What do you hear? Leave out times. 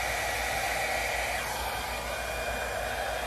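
Small handheld hair dryer running steadily, a constant rush of air with a faint high whine, blowing wet acrylic paint across a canvas.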